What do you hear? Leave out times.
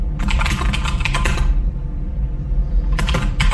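Typing on a computer keyboard.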